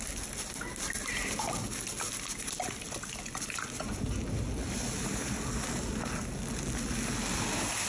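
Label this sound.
powder pouring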